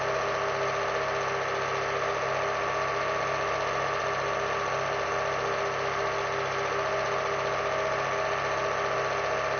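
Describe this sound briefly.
An 8mm cine film projector running: a steady mechanical whirr made of several constant hum tones.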